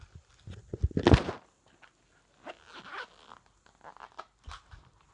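Rustling and scraping of a phone being handled and moved against bedding, in short irregular rasps with a few clicks; the loudest rasp comes about a second in.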